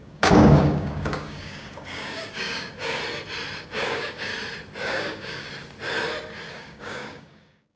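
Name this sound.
door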